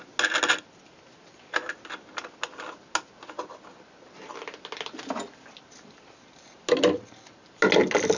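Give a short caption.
Steel wrench and socket clinking against hex nuts on a threaded steel bolt, in scattered bursts of clicks and rattles, as two nuts are run down and tightened against each other.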